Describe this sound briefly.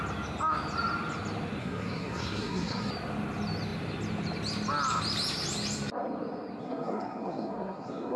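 Coal tits calling: many short, thin, high-pitched notes, each falling in pitch, repeated throughout.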